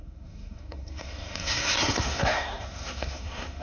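Handling noise from a phone being moved around in the hand: rubbing and fumbling that builds about one and a half seconds in, with a few small knocks.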